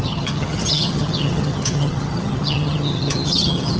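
Birds chirping in the background: scattered short chirps and brief held whistled notes, over a steady low rumble, with a few faint clicks.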